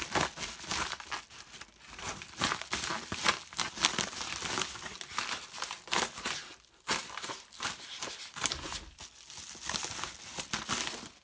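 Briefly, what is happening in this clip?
Packaging crinkling and tearing as a yellow Amazon padded mailer is torn open and an LED strip light kit and its remote are unpacked from their wrapping.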